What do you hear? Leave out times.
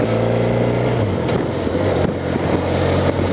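Honda Crosstourer's V4 engine running under way at a steady cruise over a constant rushing hiss.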